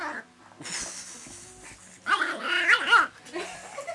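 A Border Terrier puppy and a Miniature Schnauzer play-fighting. About two seconds in comes a loud run of high, yappy barks lasting about a second.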